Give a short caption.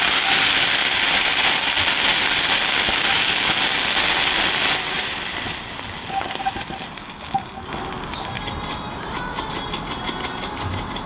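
Tofu noodles sizzling in a nonstick frying pan.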